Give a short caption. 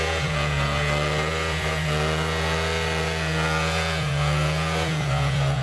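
Three-wheeled ATV engine running as it is ridden through snow, its pitch rising and falling with the throttle.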